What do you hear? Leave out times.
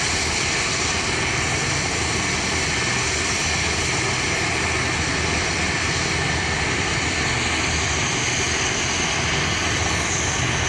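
Air ambulance helicopter's turbine engine and rotor running steadily.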